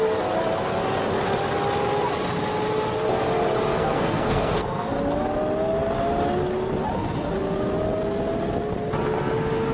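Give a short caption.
A highly tuned sports car engine at full-throttle acceleration, heard from inside the cabin. Its pitch climbs slowly again and again as it pulls through the high gears, over steady wind and road noise.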